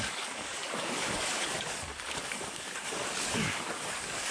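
Someone wading through a flooded tule marsh: dry reeds swish and rustle against clothing and gun while water sloshes around the legs, a steady noisy rustle.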